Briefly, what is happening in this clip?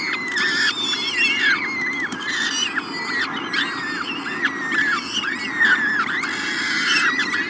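Peregrine falcon chicks giving food-begging calls as they are fed.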